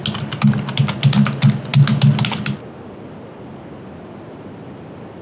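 Typing on a computer keyboard: a quick, uneven run of key clicks for about three seconds.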